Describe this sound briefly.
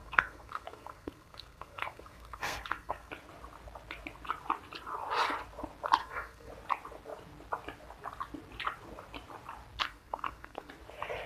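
A person chewing rice and egg curry with the mouth open.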